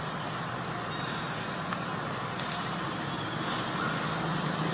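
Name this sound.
vehicle engine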